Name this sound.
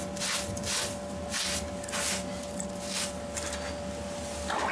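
sponge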